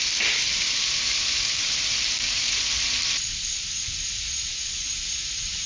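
Outdoor summer ambience: an even, high hiss of an insect chorus with a couple of faint clicks, changing about three seconds in to a quieter background with one steady, high insect trill.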